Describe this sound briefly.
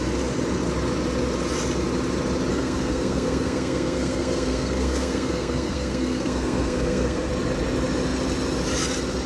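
Heavy diesel engines of asphalt-paving machinery running steadily: a continuous low rumble with a steady hum.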